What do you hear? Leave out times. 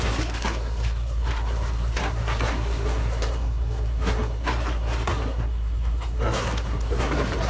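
Kubota KX057 mini excavator's diesel engine running steadily while its bucket and thumb tear into a minibus body, with irregular crunching, clattering and breaking of sheet metal, wood and glass.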